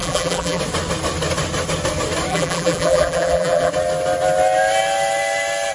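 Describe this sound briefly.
Steam traction engines working under load on a pulling track, their exhaust a loud, dense rumble.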